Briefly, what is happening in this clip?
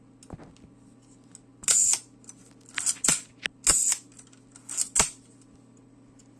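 FED 4 rangefinder camera being wound and fired.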